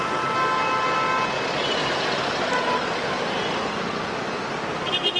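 Road traffic noise, with a vehicle horn sounding for about a second and a half near the start and shorter horn toots later, cutting off suddenly at the end.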